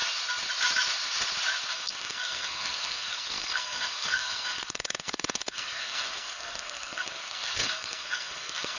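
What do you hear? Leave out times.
Bolts and tools making quick, irregular small metallic clicks and clinks as bolts are set into the camshaft carrier and run into the aluminium cylinder head. The sound is thin, with little bass.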